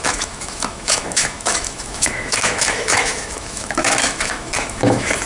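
Large oracle cards being shuffled by hand: a faint, irregular run of soft card slaps and flicks, a few per second, as the cards drop onto the pack. Near the end a card is laid down on the table.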